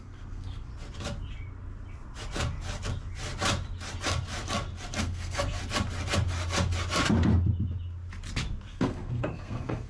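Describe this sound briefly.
Stanley handsaw cutting through a 4x4 wooden post: brisk, even back-and-forth strokes in two long runs with a pause between.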